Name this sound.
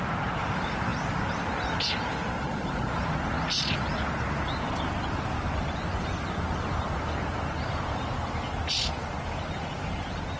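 laughingthrush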